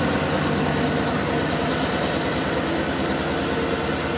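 Norfolk Southern EMD GP38-3 diesel locomotive's engine running under power as it pulls a local freight away, a steady low throb that fades slightly.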